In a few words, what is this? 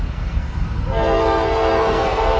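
train horn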